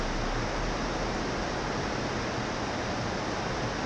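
Steady, even hiss of room tone and microphone noise, with no distinct sounds.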